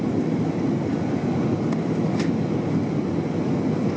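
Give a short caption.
Steady cabin noise inside an Airbus A320 on approach, heard from a window seat over the wing: an even, low roar of engines and airflow with no change in level.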